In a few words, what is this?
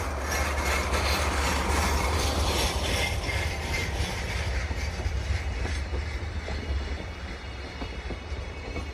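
freight train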